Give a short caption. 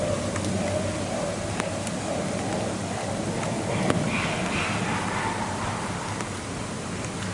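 Steady outdoor hiss like light rain.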